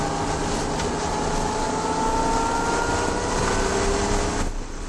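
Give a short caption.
BMW E36 M3's straight-six engine heard from inside the cabin under hard track driving, its pitch climbing again and again as it revs up and dropping at each shift or lift, over heavy road and wind noise.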